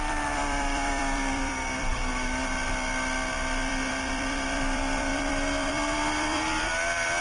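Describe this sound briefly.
Suzuki sportbike engine at track speed, heard from a camera mounted on the bike, with wind noise. The engine pitch falls and climbs in long sweeps, with a few quick blips of the revs.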